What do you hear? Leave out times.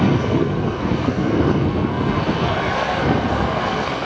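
Airbus A320's twin jet engines spooling up for takeoff.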